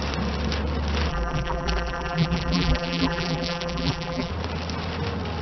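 Steady low drone of a car driving on a wet road, heard from inside the cabin through a dashcam microphone, with faint patter of rain on the windscreen.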